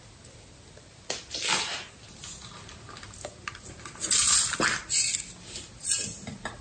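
Soft handling sounds of slime-making: light rustling, tapping and clicking of small plastic containers and tools over a glass bowl, loudest about halfway through. Near the end, glitter is shaken out of a small plastic bottle onto the slime.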